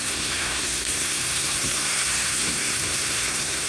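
Cooked lamb pieces frying dry in masala in a steel pan, sizzling steadily with small crackles while being stirred with a wooden spoon.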